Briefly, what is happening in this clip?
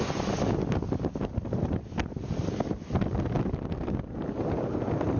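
Wind buffeting the microphone aboard a catamaran under way, over the rush of water past the hull.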